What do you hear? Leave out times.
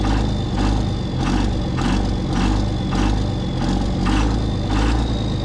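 Cummins 5.9 L inline-six diesel being cranked by its starter without catching, a steady rhythmic pulsing over a high starter whine. It will not fire because the VP44 injection pump has lost its prime and no fuel is reaching it.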